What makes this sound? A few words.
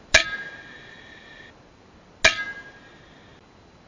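air rifle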